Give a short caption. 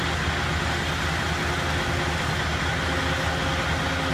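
Cat 299D XHP compact track loader's diesel engine running steadily under load while it carries steel framing on its forks, with a few brief knocks.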